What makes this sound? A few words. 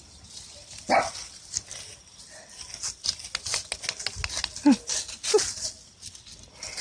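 dog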